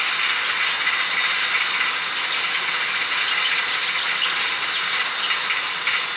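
Container freight train's wagons rolling past on the rails: a steady rushing hiss of steel wheels, with a few faint clicks from about three and a half seconds in.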